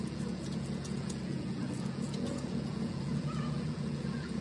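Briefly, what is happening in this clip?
An engine running steadily with an even drone, while hand tools give faint metal clicks on top.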